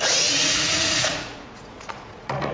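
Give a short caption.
Cordless drill-driver backing wood screws out of a plywood crate.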